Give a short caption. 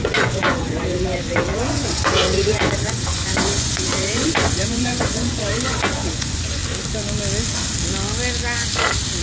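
Metal spoon stirring rabbit pieces and onions in a large steel pan over a wood fire: irregular sharp clinks and scrapes of metal on metal over steady sizzling.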